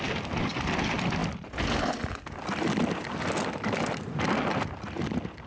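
Mountain bike ridden fast down a dirt forest trail: tyres rolling and scraping over loose soil, the noise swelling and dipping as the bike passes close to the camera.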